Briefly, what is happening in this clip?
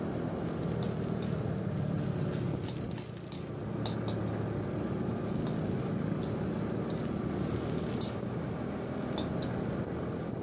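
Small motor scooter engine running steadily under way.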